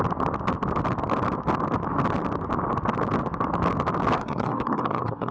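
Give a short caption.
Wind buffeting the microphone in gusts over the steady running of a sportfishing boat's engine and water rushing along the hull through choppy sea.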